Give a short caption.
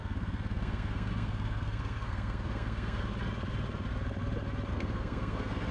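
ATV engine running under way, heard close up from the riding machine, its pitch wandering with the throttle.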